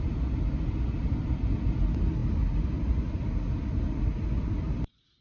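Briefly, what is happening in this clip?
Steady low rumble of a car driving on a paved road, heard from inside the cabin: engine and tyre noise.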